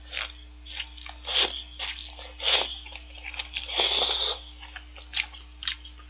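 Eating ramyeon noodles with chopsticks: short slurps and chewing about once a second, with a longer slurp about three and a half seconds in.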